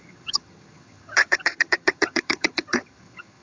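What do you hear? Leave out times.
Grey francolin calling.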